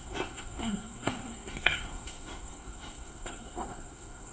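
Plastic water bottle being twisted open and handled: a string of small clicks and crinkles with one sharper snap about two seconds in, then drinking from the bottle near the end. A steady high-pitched hum runs underneath.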